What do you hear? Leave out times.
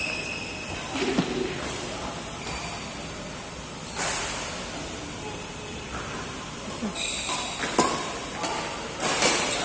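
Badminton rally.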